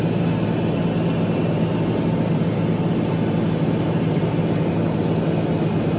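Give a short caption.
Single-engine propeller plane's engine and propeller droning steadily, heard inside the cockpit with a wash of airflow noise, on final approach to landing.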